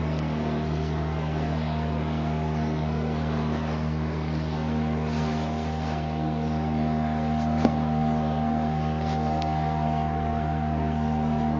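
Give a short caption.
A steady, unchanging low machine hum made of several held tones.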